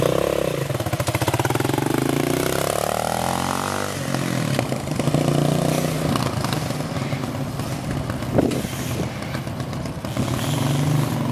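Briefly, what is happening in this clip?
Engine of a 250cc sport ATV running as it is ridden around, revving up and easing off.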